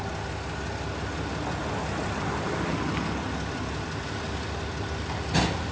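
A truck engine idling with a steady low rumble, with one sharp click near the end.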